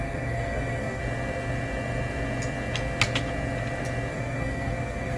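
Steady low hum of a computer setup picked up by the microphone. About two and a half seconds in, a few faint clicks come from the computer's keyboard.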